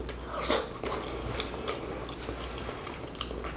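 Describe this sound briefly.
Wet chewing, lip smacks and sticky squelches from eating braised pig feet, with the tender meat being pulled off the bone by hand.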